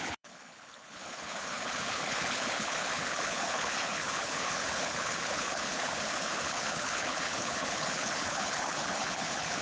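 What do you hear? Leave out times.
A small mountain creek rushing steadily as it spills over a fallen log into a shallow, rocky pool.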